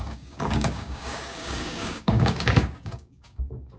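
An old peel-and-stick bath mat being pulled off a bathtub floor by hand, its adhesive peeling away and the mat crinkling and rustling in several irregular bursts, loudest a little past two seconds in.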